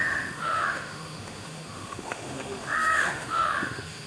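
A bird calling, four short calls in two pairs: one pair at the start and another about three seconds in.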